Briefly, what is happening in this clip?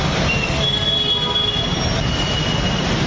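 Street traffic on a flooded road: motor scooter, motorbike and auto-rickshaw engines running through standing water under a steady noisy wash, with thin high squeals coming and going.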